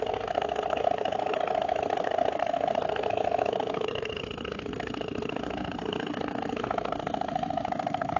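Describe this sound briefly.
Harley-Davidson V-twin engine running under way on the road.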